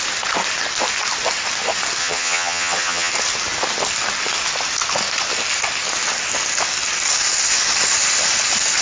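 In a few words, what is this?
grilling meat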